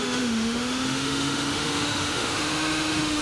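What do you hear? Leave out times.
Crawler bulldozer's diesel engine working under load, its pitch sagging briefly several times as it pushes earth and rock.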